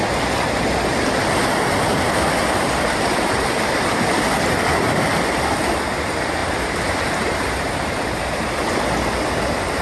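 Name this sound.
sea waves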